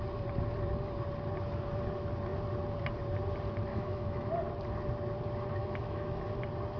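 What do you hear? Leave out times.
Bicycle rolling along a smooth paved cycle path: a steady rumble of tyres and wind on the microphone, with a steady thin whine and a few faint ticks.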